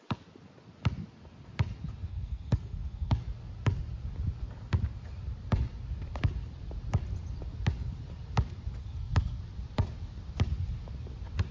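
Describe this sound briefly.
Basketball being dribbled hard on a concrete court.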